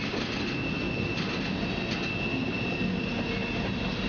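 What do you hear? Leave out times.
Freight train rolling, heard from aboard a car: a steady rumble of wheels on rail with long, high-pitched wheel squeals.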